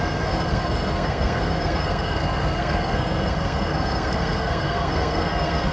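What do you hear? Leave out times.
A lashup of Norfolk Southern diesel-electric locomotives running steadily in a slow-moving freight train, their engine drone continuous.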